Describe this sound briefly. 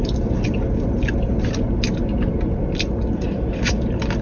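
Close-up chewing and lip-smacking of someone eating chicken wings, stripping the meat off the bone, with many small wet clicks over a steady low hum.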